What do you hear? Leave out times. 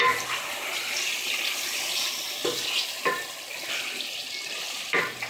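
Chicken pieces frying in hot tomato masala: a faint sizzle.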